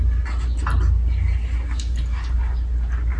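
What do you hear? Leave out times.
Close-up eating sounds: a plastic fork clicking and scraping in a plastic takeout container, with chewing and mouth noises, as scattered small clicks over a steady low hum.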